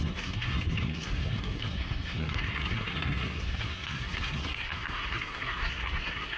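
Gravel bike rolling over a narrow stony trail: tyres crunching on stones with scattered clicks and rattles, under a steady low rumble of wind on the camera's microphone.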